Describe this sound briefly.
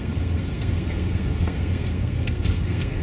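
A steady low hum of background room noise, with a few faint crinkles and ticks of a paper sticker being peeled from its backing sheet.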